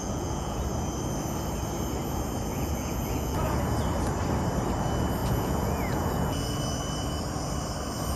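Outdoor ambience of a steady high insect drone over a low rumble of wind or distant traffic, with a faint chirp or two. The background changes abruptly about three and a half and six and a half seconds in.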